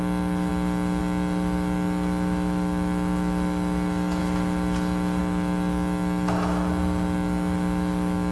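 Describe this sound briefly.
Low-level steady electrical hum, a few fixed tones held unchanged, with a few faint brief sounds.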